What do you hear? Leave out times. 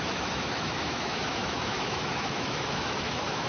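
Small cascades of a rocky creek pouring over and between boulders: a steady rushing and splashing of water.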